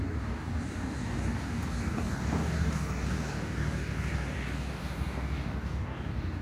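Street traffic: a steady low rumble with a vehicle passing, its noise swelling through the middle and fading away. A brief bump near the end.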